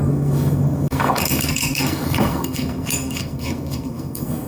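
Milwaukee 8-inch adjustable wrench handled in gloved hands: a handful of light metallic clicks and scrapes from its sliding jaw and worm screw as the jaw is worked.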